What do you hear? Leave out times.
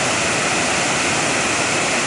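River water rushing steadily over a series of rocky waterfall cascades and rapids.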